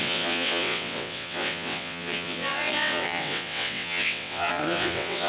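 Indistinct background chatter: people talking nearby, with no clear words, over a steady rustling haze.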